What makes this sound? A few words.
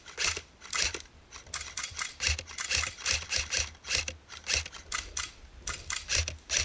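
airsoft gun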